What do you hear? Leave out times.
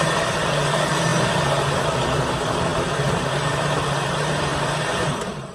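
Countertop blender motor running steadily as it purées tomatoes.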